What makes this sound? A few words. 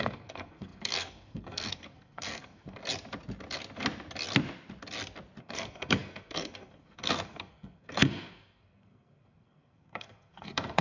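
ratchet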